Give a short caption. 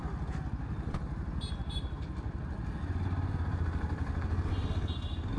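Yamaha FZ-X's single-cylinder engine running steadily as the motorcycle rides along, heard from on board.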